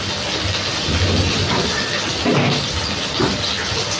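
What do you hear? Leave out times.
Broth being stirred and ladled in a metal steamboat pot: liquid sloshing.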